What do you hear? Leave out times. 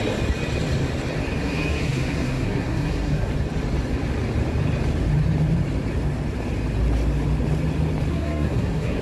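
Street traffic: a steady low rumble of passing vehicles.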